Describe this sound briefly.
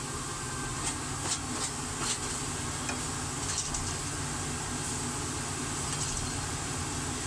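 Plasser & Theurer PLM 07-275 switch tamping machine running close by, a steady mechanical drone from its engine and drive.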